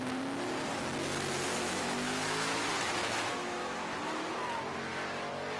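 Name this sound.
race engine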